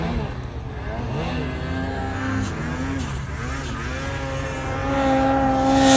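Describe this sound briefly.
Snowmobile engines revving up and down again and again as the sleds are worked through deep powder.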